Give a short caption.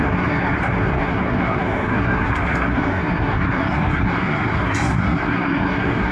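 Boeing 747 taking off, its four jet engines at takeoff power giving a steady, even roar throughout.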